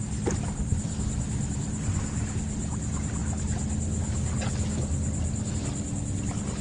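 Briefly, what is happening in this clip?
Steady low motor hum with a constant high-pitched whine over it, and a few faint ticks.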